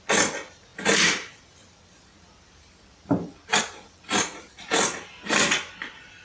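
Scissors snipping through folded layers of cloth, about seven cuts: two near the start, then after a short pause a run of five, a little over half a second apart.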